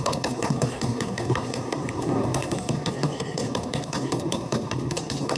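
Wooden pestle pounding sticky steamed mugwort rice dough in a stainless steel bowl, with a fork knocking against the metal: an irregular run of sharp taps and clinks, several a second.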